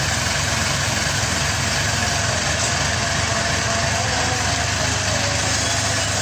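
Backhoe loader's diesel engine idling steadily with an even low rumble.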